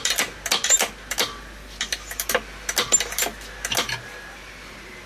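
Espresso grinder's doser lever being flicked repeatedly, a run of sharp mechanical clicks at about three a second, dispensing ground coffee into the portafilter. The clicking stops a little before the end.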